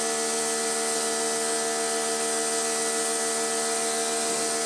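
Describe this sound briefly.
Pressure washer running steadily, its motor and pump humming under the hiss of the water jet as it rinses foam off a car.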